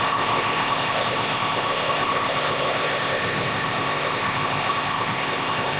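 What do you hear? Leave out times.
Small hobby metal lathe running steadily at about 1000 rpm, a constant motor and gear whine with a steady high tone.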